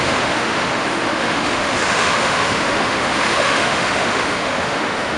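Steady hiss of surf washing on a sandy beach, swelling slightly a couple of times.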